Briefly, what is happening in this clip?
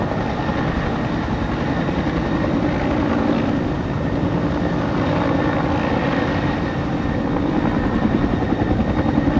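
An engine running steadily, with a fast, even chopping pulse and no pauses.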